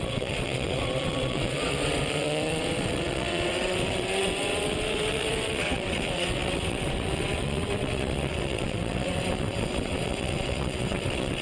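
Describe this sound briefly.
Onboard sound of an open-wheel vintage race car's engine under hard acceleration.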